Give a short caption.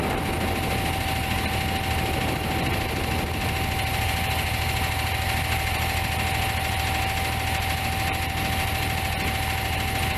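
Boat engine running steadily, heard on board: a low drone with a thin steady whine above it and water noise underneath.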